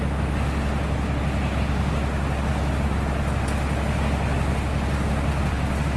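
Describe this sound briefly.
Railway rotary snow blower running through hard-packed snow: a steady rumble of the machine with a low drone underneath.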